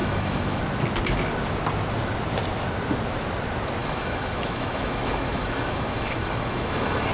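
Night ambience of crickets chirping faintly and evenly over a low steady hum, with a single sharp click about a second in.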